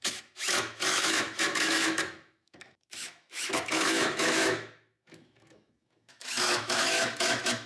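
Cordless drill driving pocket-hole screws into the carcass stretchers: three runs of a steady motor whine, each about one and a half to two seconds long, with short pauses and small clicks between them.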